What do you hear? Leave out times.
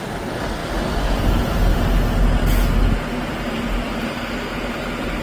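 Semi-truck diesel engine running as a tractor-trailer drives slowly past, the low rumble swelling and easing.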